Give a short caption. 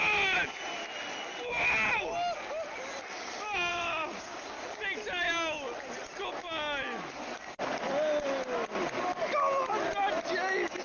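Football crowd in a packed stand singing and shouting after a home goal, many voices at once with nearby fans yelling over the mass of sound.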